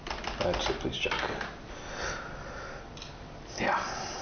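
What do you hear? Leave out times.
Typing on a computer keyboard: rapid runs of keystrokes in several bursts with short pauses between them.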